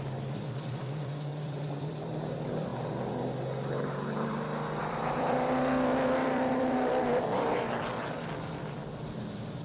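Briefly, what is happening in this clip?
Late model stock car's V8 engine running hard on the track, its pitch dipping and rising again and again.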